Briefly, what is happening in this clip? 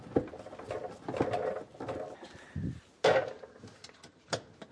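Sharp knocks and clicks from fitting a plastic LED strip light and its mounting clips against the underside of a wooden top: about six separate taps.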